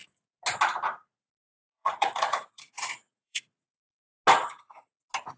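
Sheet-metal hinged louver panels of a Lennox outdoor condensing unit rattling and clanking in a series of short, irregular bursts as they are swung open and lifted off.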